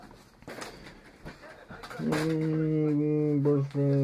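Trading cards rustling and clicking softly as a stack is thumbed through by hand. About two seconds in, a man gives a long, level hummed "mmm" while looking through them, held for nearly two seconds.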